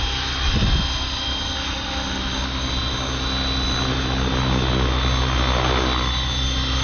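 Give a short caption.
Blade Fusion 550 electric R/C helicopter, with a brushless motor on a 6S lipo, running with a steady rotor and motor whine as it flies and sets down.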